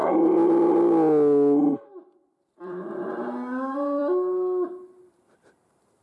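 Deer stag roaring in the rut: two long, loud calls, the first falling slightly in pitch and the second climbing in steps.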